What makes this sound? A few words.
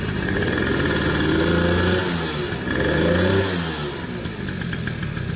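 scooter engine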